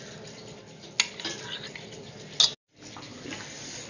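Steel utensils clinking against a stainless steel bowl, with two sharp metallic knocks, about a second in and again near the middle. The sound cuts off abruptly, then gives way to quiet room noise.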